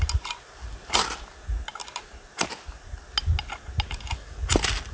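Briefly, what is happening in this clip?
Ferrocerium fire steel scraped against a Buck Compadre camp axe: several sharp rasping strikes.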